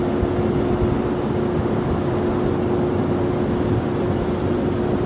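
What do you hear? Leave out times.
Steady mechanical hum of a ship's machinery, an even rushing noise with a constant low drone that holds unchanged throughout.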